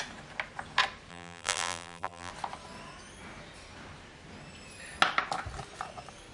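Scattered clicks and knocks of hard plastic and metal as the front sprocket cover of a KTM RC 390 is unclipped and lifted off. A quick cluster of clicks comes about five seconds in.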